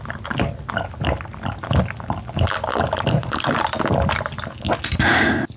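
Close-miked gulps and swallows of a carbonated omija drink: a string of short wet mouth and throat clicks. A short breath out comes near the end.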